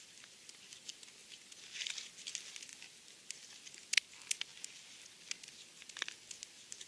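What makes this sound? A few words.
campfire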